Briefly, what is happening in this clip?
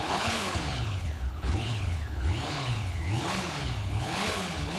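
Yamaha FJR1300's inline-four engine free-revved on the stand through its stock exhaust: a few separate throttle blips.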